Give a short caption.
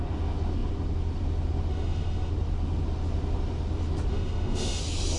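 Alstom Coradia Lint 54 diesel railcar running steadily, heard from the driver's cab.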